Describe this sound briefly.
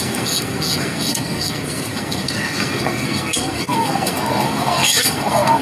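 Light knocks and clinks from wooden poles being handled, over a steady outdoor background.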